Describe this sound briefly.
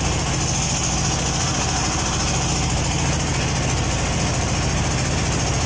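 A motorboat's engine running steadily at a constant pitch and level, with a strong low hum.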